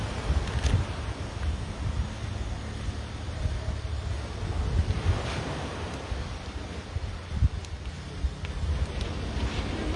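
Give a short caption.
Wind buffeting the microphone.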